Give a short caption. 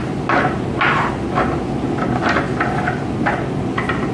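Small glass essential-oil bottles being handled on a table.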